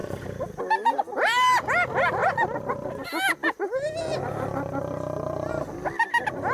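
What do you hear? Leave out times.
Spotted hyenas calling excitedly, with several steep rising calls, over the growls of lionesses fighting over a warthog carcass.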